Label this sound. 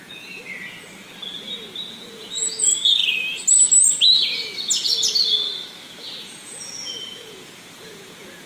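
bird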